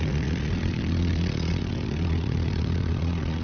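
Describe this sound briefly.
Four-wheeler ATV engine running steadily as it drives through a shallow creek, with water splashing and spraying from its wheels.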